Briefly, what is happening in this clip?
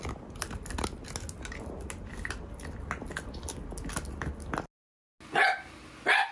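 Italian greyhound gnawing a deer antler: soft crunching and scraping with many small clicks of teeth on the hard antler.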